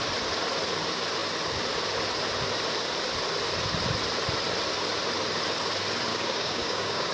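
Steady, even hiss of background noise, with a faint low knock or two about four seconds in.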